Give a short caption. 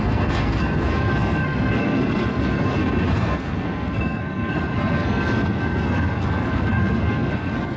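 Doublestack intermodal well cars of a freight train rolling past slowly upgrade: a loud, steady rumble of steel wheels on rail, with a steady high ringing tone running through it.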